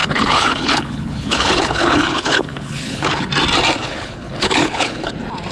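Gravel and stones scraping and clattering as a gloved hand and shovel dig through a rocky mud beach for clams, in repeated bursts of about a second.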